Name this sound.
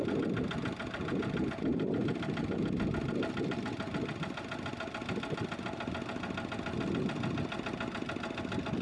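tractor engine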